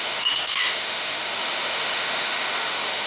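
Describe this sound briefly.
Silicone spatula stirring a thick, creamy salad dressing in a ceramic bowl.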